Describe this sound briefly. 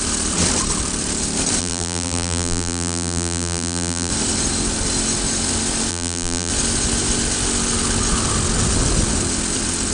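Briggs & Stratton single-cylinder four-stroke kart engine running hard at race revs, its pitch rising and falling a little as the revs change through the corners, with wind rushing over the onboard microphone.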